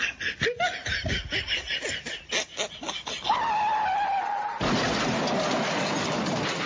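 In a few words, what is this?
laughter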